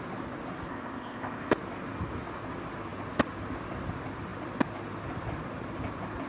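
Steady background noise with four sharp clicks in the first five seconds, each about a second and a half apart.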